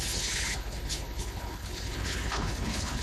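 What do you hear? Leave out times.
Power soft top of a Mercedes-AMG C-Class cabriolet folding open.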